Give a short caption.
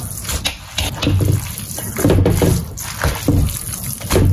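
Instant noodles sizzling in a hot wok as they are stirred and tossed with wooden chopsticks, with irregular knocks and scrapes of chopsticks and noodles against the pan over a steady hiss.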